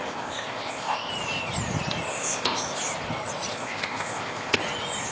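Open-air ballpark ambience with birds chirping and a few sharp knocks from baseball play: balls being hit and popping into gloves during a pitching session.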